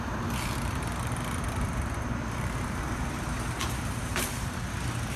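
Steady road traffic rumble, with two sharp clicks from a BMX bike about four seconds in, as the rider hops it through a 180 onto the curb.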